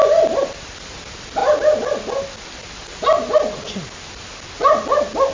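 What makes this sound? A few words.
dog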